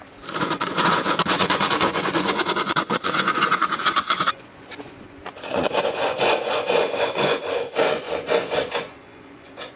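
Japanese ryoba pull saw cutting a thin wooden panel by hand, in two spells of quick, even strokes with a short pause between.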